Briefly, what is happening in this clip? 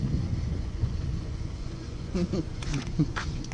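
A steady low rumble.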